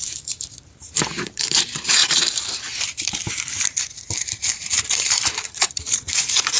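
Purple aluminium foil wrapper of a Hershey's dark chocolate Kiss crinkling and tearing as fingers peel it off the chocolate, in irregular crackles.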